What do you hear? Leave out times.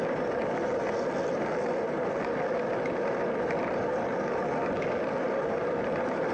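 Steady rush of wind over the microphone and tyres rolling on pavement while moving along a road shoulder.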